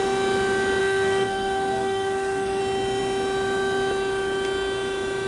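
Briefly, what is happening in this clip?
Glebar PG-9DOD OD grinding machine running: a steady, even whine over a constant hiss.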